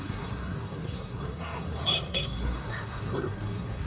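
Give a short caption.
Busy market-street traffic.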